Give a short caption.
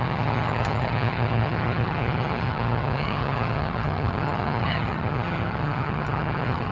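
Steady low hum of distant highway traffic, with a few short high calls now and then.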